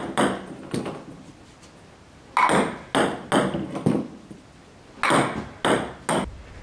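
Ping-pong ball being served with a chopping underspin stroke, heard as sets of three sharp clicks about half a second apart: the paddle strike, then a bounce on each side of the table. It happens twice in full, after the last bounces of a serve right at the start.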